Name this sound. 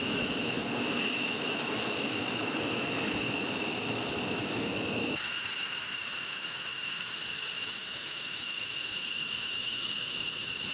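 jet engine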